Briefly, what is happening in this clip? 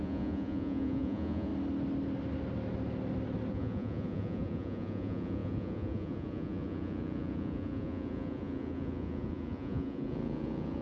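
Triumph Street Scrambler's 900 cc parallel-twin engine through a Vance & Hines exhaust, heard from the rider's seat. The revs drop off to a low pull.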